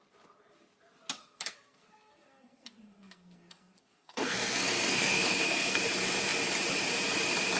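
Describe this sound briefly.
A few sharp clicks as the Ninja blender's lid is fitted onto the pitcher.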